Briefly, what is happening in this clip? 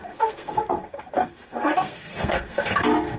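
A hinged, segmented anode rod scraping and knocking against the rim of a water heater's top anode port as it is fed down into the tank, in irregular bursts with brief metallic squeaks and rings.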